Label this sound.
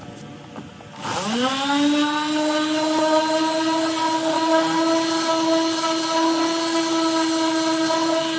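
orbital sander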